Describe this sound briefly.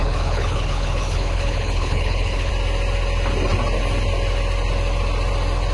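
Side-loading garbage truck's diesel engine running steadily while its hydraulic lifting arm grabs, lifts and empties wheelie bins, with a few sharp knocks from the bins and arm.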